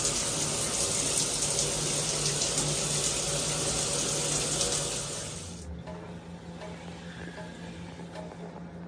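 Shower running: water spraying from a handheld showerhead in a steady hiss that cuts off about five and a half seconds in, giving way to faint room sound.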